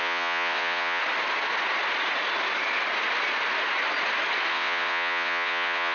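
Large audience applauding steadily, with a faint high whistle near the end.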